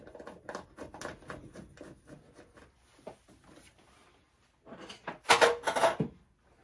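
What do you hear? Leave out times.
Metal electrical service-panel cover being handled and fitted into place: scattered knocks, scrapes and rattles.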